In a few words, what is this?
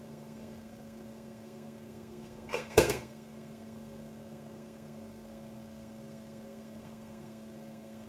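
plastic wrapper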